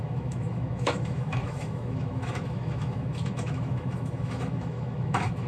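A few small clicks and knocks of makeup items being handled on a counter, the sharpest about a second in and another near the end, over a steady low hum.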